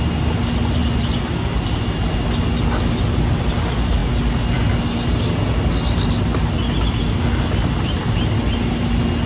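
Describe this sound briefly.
Plastic bag around a tree's root ball being cut open with a knife and pulled apart by hand.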